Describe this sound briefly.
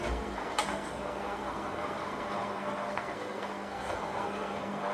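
Electric hand mixer running steadily, its beaters working a thick dough in a stainless steel bowl.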